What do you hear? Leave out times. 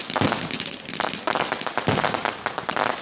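Fireworks firing: a dense, continuous run of crackling and popping.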